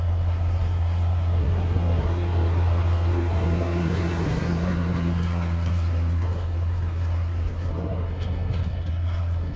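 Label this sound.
tractor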